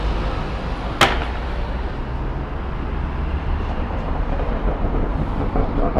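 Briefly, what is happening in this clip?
Busy city-street ambience: steady traffic noise.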